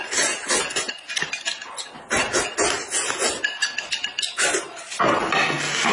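Close-up eating sounds: noodles slurped and chewed from a plate, with light clinks of chopsticks and dishes. The sound gets louder and busier about five seconds in, as the plate comes down onto the table.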